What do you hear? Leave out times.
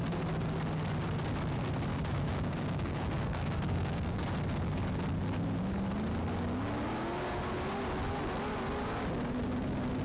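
Modified race car's V8 engine at racing speed, heard loud from on board the car. The engine note drops and climbs again lap after lap.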